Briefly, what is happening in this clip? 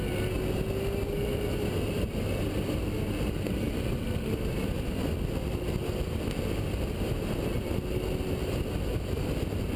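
Onboard sound of a BMW touring motorcycle at road speed: heavy wind rush over the camera with the engine note underneath.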